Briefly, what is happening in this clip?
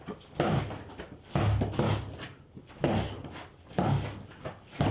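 Repeated dull thuds of a sock-weighted cloth slungshot, a headscarf with socks knotted inside, striking a training dummy.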